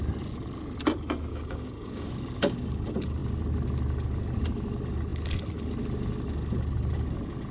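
Motorboat's outboard engine running steadily, a low continuous hum, with a few sharp clicks, the loudest about a second and a half and two and a half seconds in.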